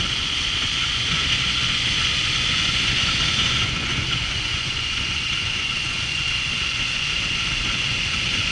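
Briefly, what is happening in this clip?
Triumph Tiger 900's three-cylinder engine running steadily under way, with road and wind rumble.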